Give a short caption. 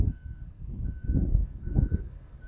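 A vehicle's reversing alarm beeping.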